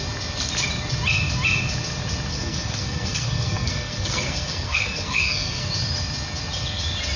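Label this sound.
bird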